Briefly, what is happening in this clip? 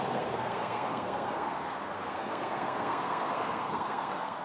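Road traffic passing close by.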